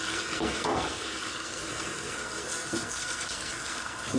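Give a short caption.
Kitchen tap running steadily into a sink while mushrooms are rinsed under it.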